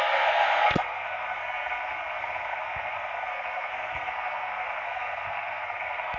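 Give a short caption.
Steady diesel engine running sound from the sound decoder of a Märklin H0 SVT 04 railcar model, coming tinny through its small onboard loudspeaker. The tone shifts abruptly a few times.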